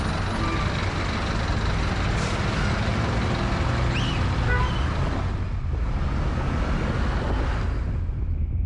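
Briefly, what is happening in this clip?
Road and traffic noise from a vehicle driving slowly through city streets.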